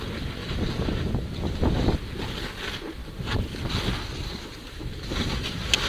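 Wind rumbling and buffeting on a helmet-mounted action camera's microphone while skiing through snow, with a hiss and crackle of snow mixed in.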